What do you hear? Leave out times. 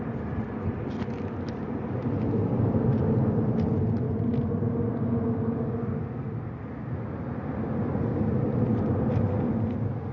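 Road traffic: motor vehicles going by.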